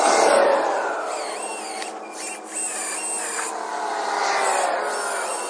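Small engine-powered tool running at a distance, its pitch sliding down and back up as the throttle changes.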